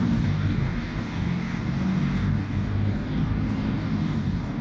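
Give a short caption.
Car engine running with road noise, heard from inside the car's cabin as it drives, the engine note rising and falling a little.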